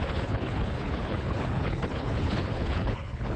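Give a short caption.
Heavy wind buffeting an action camera's microphone on a fast road-bike descent at about 40 mph.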